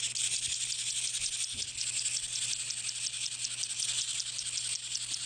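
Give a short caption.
Clockwork wind-up walking toy running on its wound spring: a rapid, even clicking of its gear mechanism as it walks and claps.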